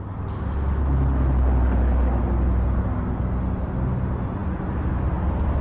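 Highway traffic going past close by: a loud, steady low rumble of vehicle engines and tyres that swells over the first second and stays loud.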